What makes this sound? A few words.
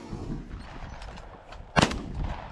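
shotgun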